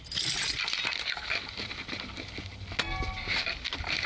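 Light rattling, rustling and small clicks, with a sharp click about three seconds in followed by a brief ringing tone.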